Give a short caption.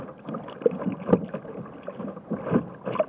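Rough sea water splashing and slapping against the hull of a Jackson Cuda 14 sit-on-top kayak as it is paddled through choppy waves, with irregular splashes from the paddle blades.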